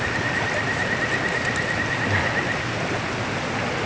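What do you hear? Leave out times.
A river flowing steadily, with a thin, high, pulsing trill running through it.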